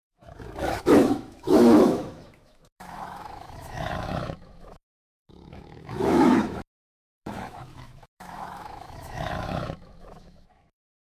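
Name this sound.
tiger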